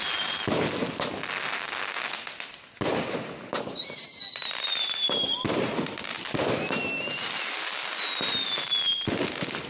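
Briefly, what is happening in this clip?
Aerial fireworks firing in quick succession: launches and bursts with dense crackling and several falling whistles during the first two-thirds.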